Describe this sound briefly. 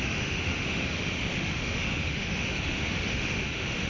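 Steady rush of wind and engine noise from a flex-wing microlight trike in cruising flight, with wind buffeting the microphone.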